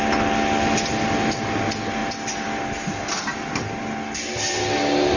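Automatic thermoforming tray fill-seal-cut packing machine running: a steady machine hum with repeated sharp clicks and knocks from its moving parts.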